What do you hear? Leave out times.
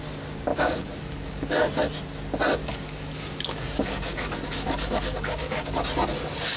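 Wooden graphite pencil scratching on paper in many short, quick strokes, with a few longer strokes now and then, as freehand construction lines are sketched.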